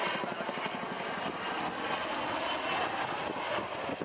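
Boeing Chinook HC2 tandem-rotor helicopter in flight, its two rotors beating in a rapid, steady rhythm.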